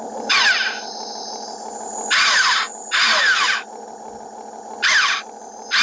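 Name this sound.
excavator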